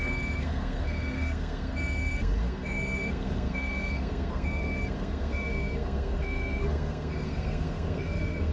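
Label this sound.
backup alarm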